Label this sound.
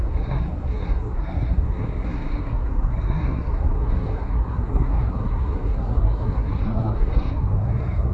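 animal call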